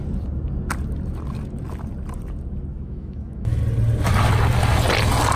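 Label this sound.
car tyre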